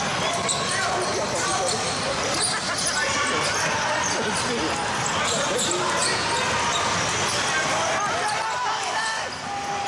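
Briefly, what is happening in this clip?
Youth basketball game in a large gym: many spectators' and players' voices and shouts echo through the hall while the ball is dribbled on the hardwood court.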